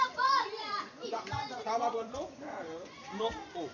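Several high-pitched voices, children's among them, calling out and talking over one another.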